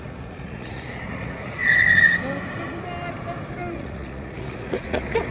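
A BMW 530d's tyres skidding as the car drifts, over a steady rush of engine and tyre noise. One loud, high, steady tyre squeal comes about one and a half seconds in and lasts about half a second.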